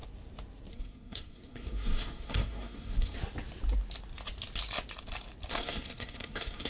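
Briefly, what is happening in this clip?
Trading cards and their packaging being handled at a table: scattered light clicks with short rustling scrapes.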